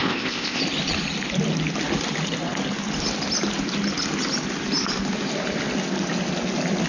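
Steady outdoor background noise of trickling water, with a few short, faint bird chirps.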